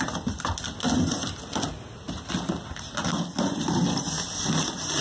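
Pocket knife slitting packing tape along the seam of a cardboard box, with irregular scrapes, clicks and taps of the blade and cardboard.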